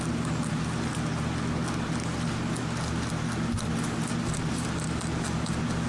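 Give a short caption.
Lop-eared rabbit chewing curly kale: a rapid run of crisp little crunches, over a steady low hum.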